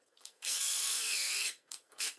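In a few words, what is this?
drill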